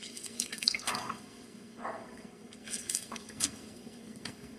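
A lemon half squeezed by hand, with wet squelches from the rind and juice dripping into a glass bowl, in two short spells, about a second in and again about three seconds in.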